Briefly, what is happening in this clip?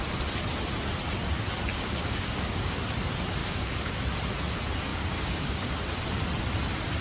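Heavy rain falling steadily on pavement and foliage.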